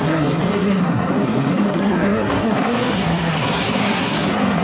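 Engines of several 2-litre banger racing cars revving and running together, their pitch rising and falling, with one sharp thump about two and a half seconds in.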